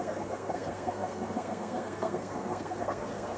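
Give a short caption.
Steady bubbling and gurgling of an aquarium's air-driven equipment, the Ziss egg tumbler and filter, with a low steady hum underneath.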